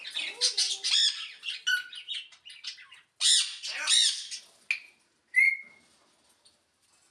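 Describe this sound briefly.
African grey parrot calling: a run of squawks, chirps and whistles, some gliding up and down in pitch.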